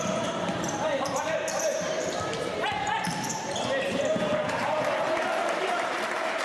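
Indoor futsal play on a wooden court: players' voices calling out and echoing around the hall, with the ball being struck and shoes squeaking on the floor, one quick rising squeak about two and a half seconds in.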